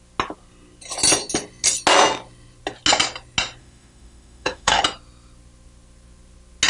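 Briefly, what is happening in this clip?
A spoon and a mesh sieve clinking against a glass mixing bowl as glutinous rice flour is sifted: a string of short, irregular clinks.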